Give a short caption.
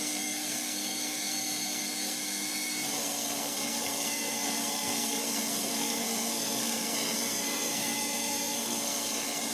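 Electric stand mixer running steadily, its whisk beating chilled whipping cream in a stainless steel bowl: an even motor whine.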